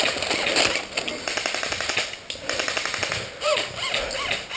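Airsoft electric gun, an AK-47S-style CYMA CM042S, firing a fully automatic burst of about a second as a rapid, even stream of clicks. Scattered single clicks and snaps follow later.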